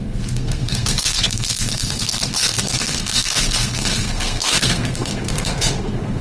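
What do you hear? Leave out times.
Trading cards clicking lightly as they are handled.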